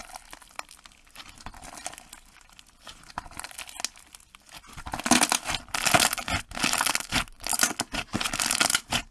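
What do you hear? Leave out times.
Clear slime mixed with pink beads and glitter being squeezed, folded and stretched by hand, giving bunches of quick clicky crackling.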